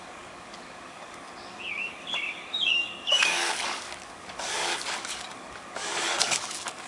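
Three short bursts of an RC boat's motors spinning its propellers and churning the water. The bursts come from bang-bang (on/off) throttle control. Birds chirp just before the first burst.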